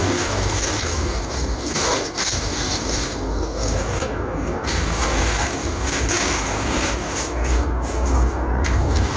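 Stacked paper kites rustling and crackling as they are lifted, shifted and laid down by hand, with a low rumble underneath.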